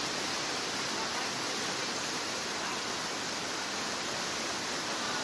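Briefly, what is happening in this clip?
Heavy rain pouring down in a steady, dense hiss, mixed with floodwater rushing along the street.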